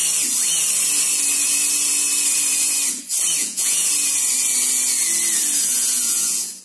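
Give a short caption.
3D-printed compressed-air turbine running on about 5 bar.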